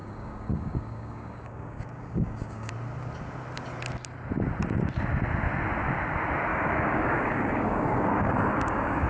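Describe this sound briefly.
Outdoor street ambience with wind buffeting the microphone in gusty low thumps.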